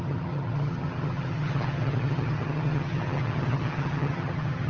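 Steady low engine drone with a noisy rush above it.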